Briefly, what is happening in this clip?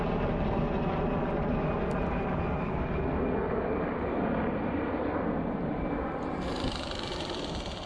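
Low-flying helicopter passing.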